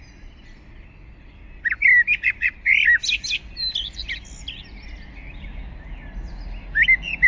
05:00 Brno, Lužánky - early spring morning, park ambience
(remote microphone: AOM5024HDR | RasPi2 /w IQAudio Codec+)